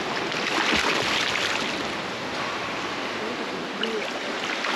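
A splash about a second in as a snorkeler slips off the side of a dinghy into the sea, then water sloshing and lapping against the boat.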